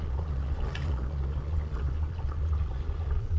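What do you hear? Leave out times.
Underwater ambience: a steady low rumble with scattered small bubbling ticks and crackles.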